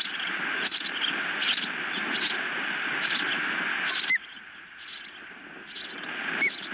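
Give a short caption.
Ospreys calling: a long, irregular run of short, high-pitched chirps, with two brief lulls, over a steady background hiss.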